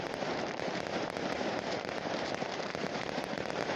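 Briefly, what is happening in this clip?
Aerial fireworks going off in a dense, unbroken barrage of pops and crackling.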